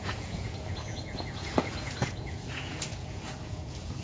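A bird chirping faintly in a quick series, with two sharp clicks near the middle, over a low steady outdoor rumble.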